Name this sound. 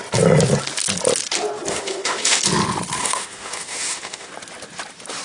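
dog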